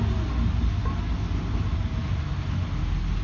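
Temsa MD9 LE city bus heard from inside the passenger cabin while it drives: a steady low engine rumble with a whining tone over it. The whine falls in pitch about half a second in and starts to rise again near the end.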